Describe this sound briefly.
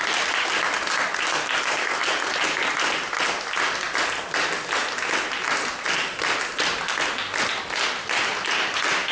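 Audience and jury applauding in unison.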